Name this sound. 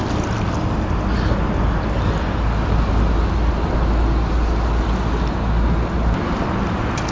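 wind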